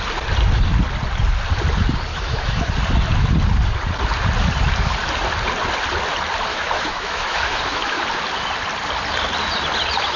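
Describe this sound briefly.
Small creek flowing, a steady rush of water over shallow riffles, with a few low rumbles on the microphone.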